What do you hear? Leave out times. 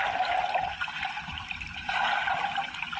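Water heard from under the surface by a submerged camera.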